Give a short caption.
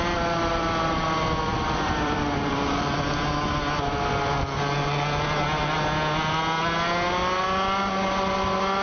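Onboard sound of a 125cc two-stroke TaG racing kart engine pulling away.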